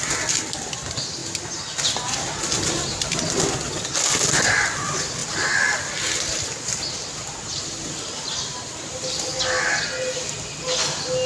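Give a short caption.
A flock of feral pigeons feeding together: wings flapping and birds shuffling, with short bird calls now and then.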